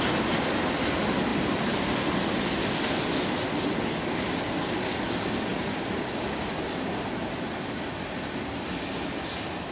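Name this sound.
freight train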